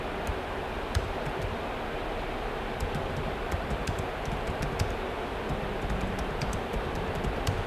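Computer keyboard being typed on: scattered, irregular keystroke clicks over a steady background hiss.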